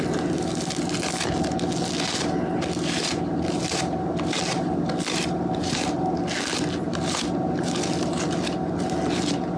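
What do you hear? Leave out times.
Crunchy foam slime, slime packed with foam beads, being squeezed and kneaded by hand, the beads giving many short crackles and pops at an irregular pace.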